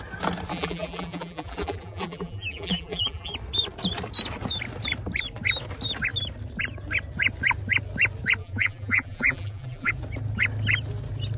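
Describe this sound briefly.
Newly hatched Pekin ducklings peeping in runs of short, high, rapidly repeated calls.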